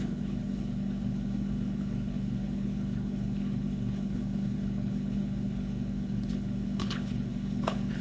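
A steady low hum of room background noise, with a few soft clicks and rustles near the end as the picture book is handled and lowered.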